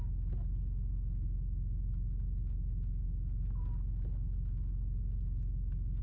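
Off-road 4x4's engine idling steadily with a low rumble, heard close through the bonnet. Two brief faint high chirps come over it, one at the start and one about four seconds in.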